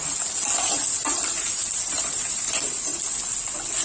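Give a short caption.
Rice and browned vermicelli sizzling in hot oil in a stainless steel pot as they are toasted for pilaf, stirred with a metal spoon that scrapes and clinks against the pot.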